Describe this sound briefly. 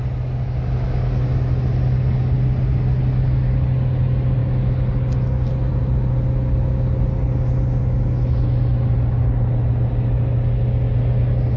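Car driving at speed, heard from inside the cabin.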